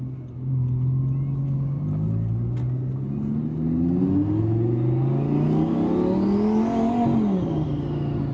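Twin-turbo V10 of a first-generation Audi R8 accelerating, heard from inside the cabin. The engine note climbs and drops back at two upshifts of the single-clutch R-tronic gearbox, and peaks about seven seconds in with a high turbo whine rising and falling alongside. It then settles to a steady cruise, with a short rev blip near the end.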